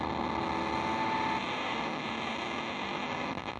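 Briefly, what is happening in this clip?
Electric guitar played through effects pedals as a dense, steady wall of distorted noise.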